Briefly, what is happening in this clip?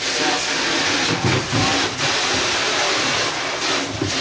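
Steady rushing hiss of spraying water at a commercial dishwashing station.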